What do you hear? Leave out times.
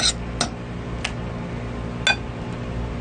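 A small metal spoon clinking and scraping on a ceramic plate as sauce is spread around it: a string of light, irregular taps and scrapes.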